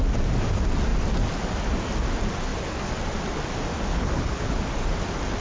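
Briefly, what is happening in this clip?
Steady heavy rain hissing, with thunder.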